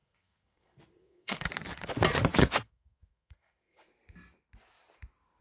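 Handling noise on the recording phone: a loud rustling scrape lasting just over a second, about one and a half seconds in, then a few soft knocks and bumps as the phone is moved.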